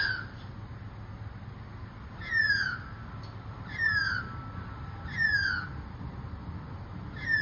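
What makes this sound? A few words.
magpie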